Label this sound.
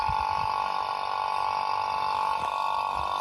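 machine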